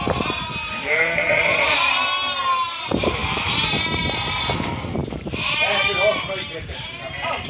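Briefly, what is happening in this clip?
A flock of sheep bleating.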